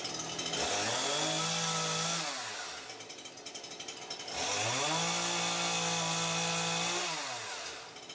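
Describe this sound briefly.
Stihl MS150 TC-E top-handled chainsaw's small two-stroke engine being revved up and let fall back to idle several times, with long stretches at high revs.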